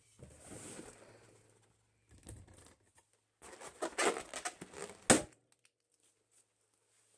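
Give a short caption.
Fingernails scratching and squeaking on taut latex balloons in two bouts, each ending in one sharp, loud balloon pop.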